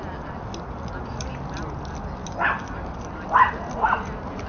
Oxford, UK - outside restaurant, ambience
ambience outside of a restaurant near river Thames, at a sunny Saturday afternoon in early spring
(Sony PCM D50)